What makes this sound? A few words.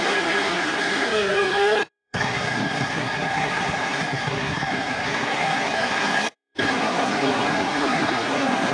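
motor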